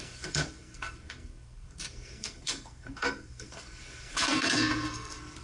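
Plastic toilet ballcock (fill valve) being handled and worked by hand: a few scattered light clicks, then a louder clatter with a short scrape about four and a half seconds in.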